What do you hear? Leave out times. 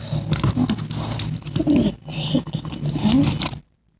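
Clear slime with rubber bands mixed in being squeezed and pulled by hand: irregular sticky clicks and crackling with a couple of short squeaks.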